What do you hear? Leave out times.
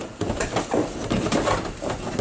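Scattered, irregular light clicks and knocks of hands working on the parts behind a boat's dashboard gauge.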